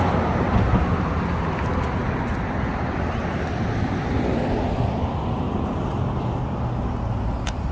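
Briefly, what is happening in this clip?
Road traffic.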